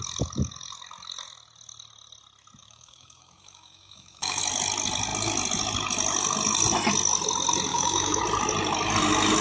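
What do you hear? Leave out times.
Tractor engines at work ploughing.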